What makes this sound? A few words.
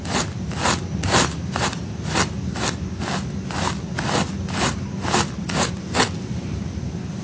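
scrub brush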